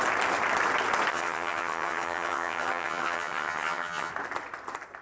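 Audience applauding, tailing off near the end.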